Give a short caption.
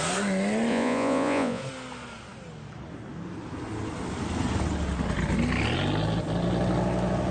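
Several sports car engines revving and accelerating hard past one after another.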